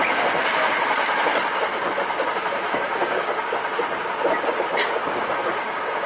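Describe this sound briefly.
Hankyu 9300-series electric train running on the line, heard from inside at the front of the train: steady running noise with a steady hum, and scattered clacks of wheels passing over rail joints and points at irregular intervals.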